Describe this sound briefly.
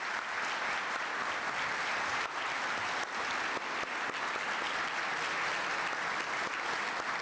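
Sustained applause from a large audience clapping steadily.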